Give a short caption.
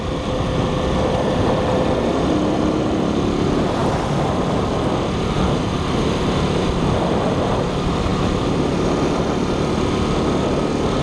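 Keller Crono 110 scooter's engine running under way.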